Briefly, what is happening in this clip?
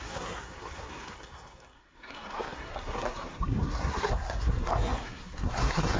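Outdoor noise of wind on the microphone over water.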